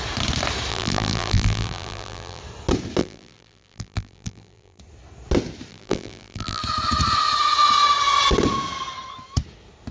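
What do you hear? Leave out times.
Firecrackers going off.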